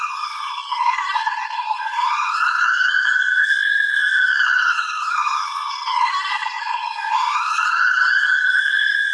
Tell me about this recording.
Another siren signal from a second fire engine. Hosingen, Einsatzzentrum, Sirene, Ein anderes Sirenensignal von einem zweiten Einsatzfahrzeug. Hosingen, centre d'intervention, sirène, Une autre sirène provenant d’un deuxième camion de pompiers.